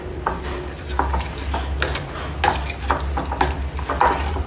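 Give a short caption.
A spoon scraping and knocking against a bowl while stirring thick gram-flour batter, in quick irregular clicks and scrapes.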